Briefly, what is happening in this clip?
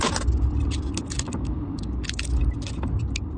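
Enamelled copper magnet wire being handled and pressed into the slots of an electric motor stator during rewinding: many small, irregular metallic clicks, jingles and scrapes.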